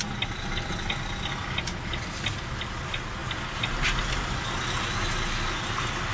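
Truck's diesel engine idling, heard in the cab, with a rapid regular ticking, about three ticks a second, that stops about two and a half seconds in, and a single sharp click a little later.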